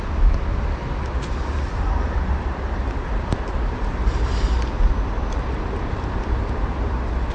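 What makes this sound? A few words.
street ambience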